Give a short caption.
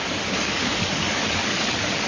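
Shallow, rocky mountain stream running over stones: a steady, even rush of water.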